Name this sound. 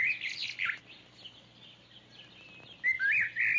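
songbird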